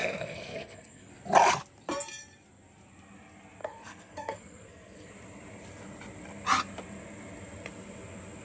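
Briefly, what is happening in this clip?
A resource-guarding dog barking and growling in short outbursts while it guards its food bowl.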